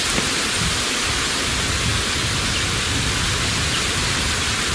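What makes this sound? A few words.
rain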